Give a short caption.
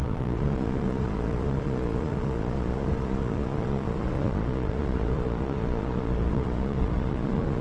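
Steady machinery hum and rumble with a constant mid-pitched drone running underneath, unchanging throughout.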